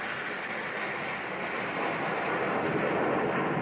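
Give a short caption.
Jet engine noise from a formation of four military jet fighters flying past.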